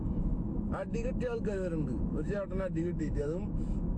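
Steady road and engine noise inside a moving car's cabin, with a person's voice talking over it from about a second in.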